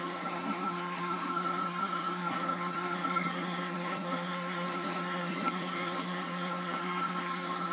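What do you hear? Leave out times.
Electric stand mixer with a centre-column bowl running loud and steady, whipping egg whites into meringue.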